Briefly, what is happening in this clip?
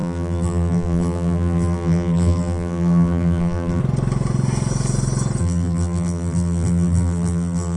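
Engine of a motorized outrigger boat (bangka) running steadily under way, heard from on board as a steady low hum.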